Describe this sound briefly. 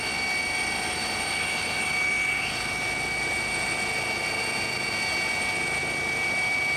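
Aircraft engine drone heard from on board: a loud, steady noise with a constant high whine that does not change.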